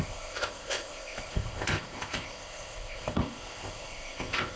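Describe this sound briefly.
Irregular clicks and knocks in a small room.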